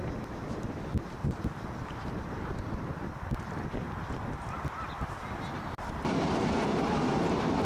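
Outdoor ambience with wind on the microphone and a few sharp handling knocks. About five and a half seconds in, it cuts abruptly to a louder, busier background with voices.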